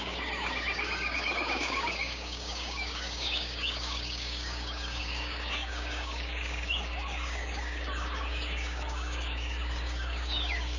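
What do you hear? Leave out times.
Jungle ambience: scattered bird chirps and calls.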